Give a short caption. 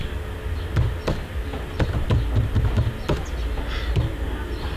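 Typing on a computer keyboard: a run of irregularly spaced keystroke clicks as a sentence is typed, over a steady low hum.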